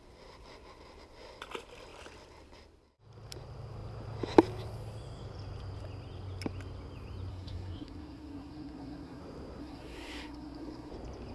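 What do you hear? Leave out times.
Insects singing in a steady high drone over a low steady outdoor rush.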